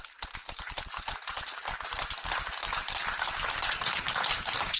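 Audience applauding. A few scattered claps thicken into steady clapping, which thins out near the end.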